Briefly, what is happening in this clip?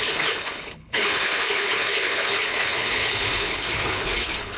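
Mahindra Gusto scooter's single-cylinder engine running on a substitute Honda CDI.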